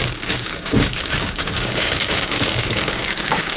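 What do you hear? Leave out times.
Plastic zip-top bag of chicken and marinade crinkling and rustling as it is squeezed and sealed.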